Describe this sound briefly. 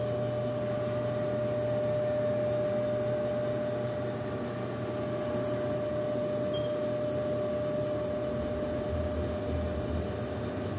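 Haas DS-30Y CNC lathe running with its spindle and chuck spinning at steady speed.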